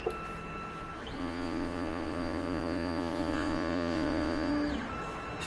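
Stepper motors of a Creality CR-10 S5 3D printer driving the print head and bed to the centre of the bed for a levelling check: a steady machine whine made of several tones, starting a little over a second in and stopping about five seconds in. Before and after it a fainter high tone from the motors, and two light clicks of the control-box knob at the start.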